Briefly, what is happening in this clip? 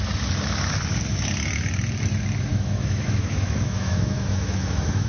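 Quad bike (ATV) engine running under load as it drives through a muddy water hole.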